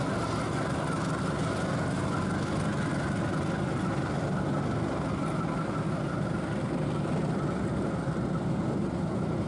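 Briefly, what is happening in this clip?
Diesel-electric locomotive engine of a CC 201 (GE U18C) running steadily as it pulls a passenger train out of the station. Its coaches roll past in the later part.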